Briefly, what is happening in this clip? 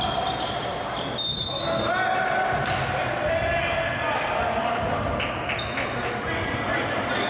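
Basketball game sound echoing in a gym hall: a basketball dribbled and bouncing on the hardwood court, with players and spectators calling out.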